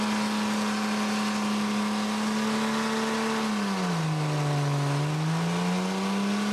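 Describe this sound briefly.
An SUV's engine is held at high revs during a burnout, its tyres spinning in place with a dense, steady hiss.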